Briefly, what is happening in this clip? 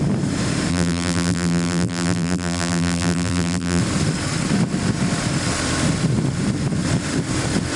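BMW GS motorcycle engine running steadily under way, with wind noise on the microphone over it.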